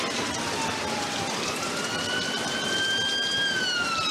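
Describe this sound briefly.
Heavy rain pouring down steadily.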